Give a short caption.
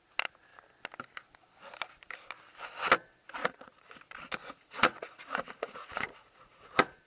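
Handling noise of a camera rubbed against fabric: irregular scraping and rustling broken by many sharp clicks and knocks.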